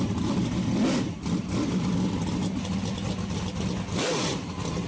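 Loud race car engine running and revving, its pitch rising and falling about a second in and again near four seconds.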